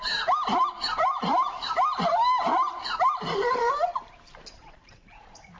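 Zebra calling: a rapid series of barking, yelping calls, two or three a second, each rising and falling in pitch, that die down after about four seconds.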